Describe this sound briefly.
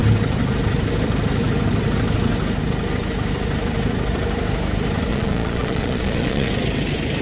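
Small commuter motorcycle engine running and accelerating as it is ridden away and back on a test ride after a service.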